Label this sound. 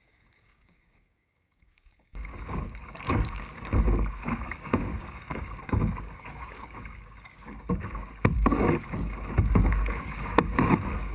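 water splashing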